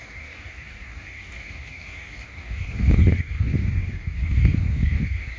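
Irregular low rumbling gusts of wind buffeting the microphone, loudest from about two and a half seconds in, over a faint steady high-pitched hum.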